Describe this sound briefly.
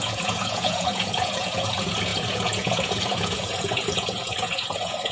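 Water pouring steadily into the plastic water tank of a Dawa AC-3000 air cooler, splashing as the tank fills.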